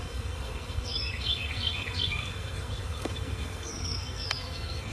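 Birds calling: several clear whistled notes, some sliding down in pitch, and quick runs of chirps, over a steady low rumble, with a few faint clicks.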